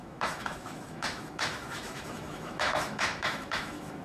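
Chalk writing on a blackboard: a series of sharp chalk taps and short scratches as letters are formed, a few spread through the first half and a quicker cluster near the end.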